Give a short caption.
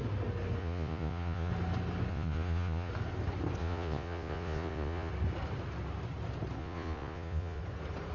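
Land Rover Defender 90's engine working at low speed as it crawls up a steep dirt slope, its revs rising and easing off several times.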